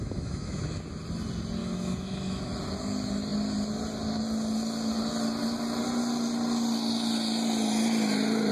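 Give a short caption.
2013 LML Duramax 6.6-litre turbodiesel V8 in a tuned Chevy pickup working hard as the truck drags a weight-transfer pulling sled. A steady drone grows louder as the truck comes closer.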